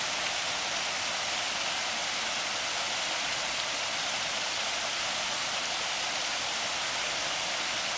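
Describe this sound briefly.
Small waterfall: water spilling in several streams over a rock ledge and splashing into a shallow pool, a steady, even rush of falling water.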